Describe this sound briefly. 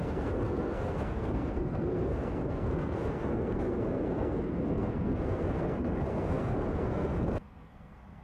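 Boeing 747-400's four jet engines in a loud, steady rumble during a departure.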